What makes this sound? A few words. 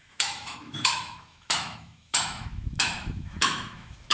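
hammer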